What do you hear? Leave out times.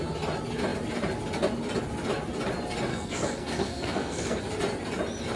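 Mine-train ride cars rolling along their track, wheels clicking over the rail joints in a rapid, steady rhythm over a constant rumble.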